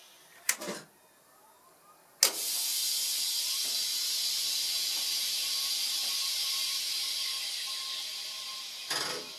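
Compressed air hissing in the cab of a class 451 electric multiple unit during start-up. It begins with a sharp clunk about two and a half seconds in, after an earlier clunk about a second in, then slowly fades, with another short burst a little before the end.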